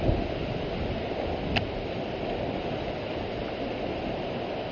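Steady rush of wind and lapping water around a small fishing boat. There are two low thumps just after the start and a single sharp click about one and a half seconds in.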